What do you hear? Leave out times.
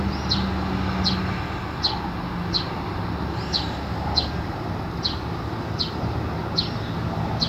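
Steady low outdoor rumble, like distant traffic.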